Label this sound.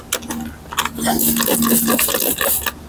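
cleaning scrubbing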